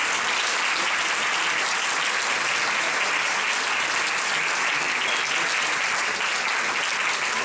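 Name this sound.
applause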